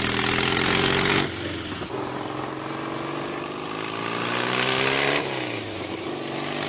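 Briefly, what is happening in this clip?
1956 Triumph 650 parallel-twin motorcycle engine under hard acceleration through the gears. Its note climbs, drops sharply at each shift, and climbs again.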